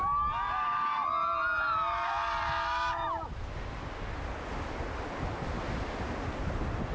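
A group of rafters yelling a long 'woooo' together, their voices sweeping up and then holding for about three and a half seconds. After that, rushing whitewater and wind buffeting the microphone.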